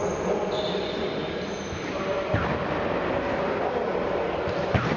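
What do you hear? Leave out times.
Indistinct voices of players talking and calling in a reverberant sports hall, with a few ball thuds and short high squeaks scattered through, typical of sneakers on a wooden court.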